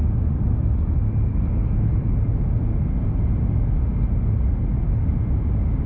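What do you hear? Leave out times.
Hokuriku Shinkansen train running at speed, heard inside the passenger cabin: a steady, heavy low rumble of wheels on rail and air rushing past.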